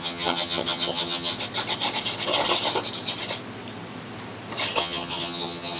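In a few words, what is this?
paintbrush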